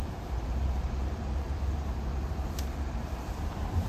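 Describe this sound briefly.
Steady low rumble of road and engine noise heard inside a car's cabin while driving on a freeway.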